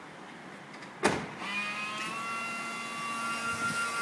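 A sharp click about a second in, then a BMW E90 headlight washer pump starts with a steady electric whine that rises slightly in pitch as it comes up to speed, driving the pop-up headlight washer jet nozzles.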